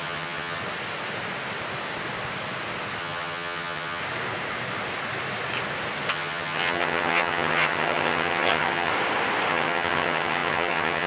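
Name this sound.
ambience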